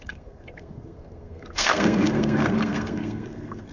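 A sudden gulping rush of water about two seconds in, fading over a second or so: an alligator snapping turtle's jaws snapping shut on a fish underwater.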